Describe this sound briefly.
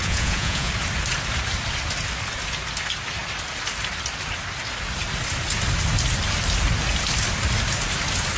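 Steady rain falling on a surface, with scattered sharp drop taps standing out.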